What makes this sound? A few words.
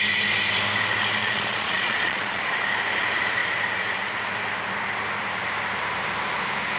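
diesel locomotive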